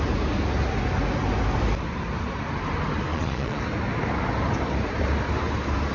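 Busy city road traffic: cars passing, with steady engine and tyre noise and a deep rumble. The sound shifts abruptly about one and a half seconds in.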